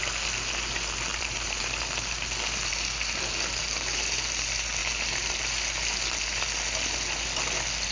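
Prosciutto-wrapped beef rolls sizzling steadily in olive oil in a stainless steel skillet while they are turned with tongs, with a few faint clicks.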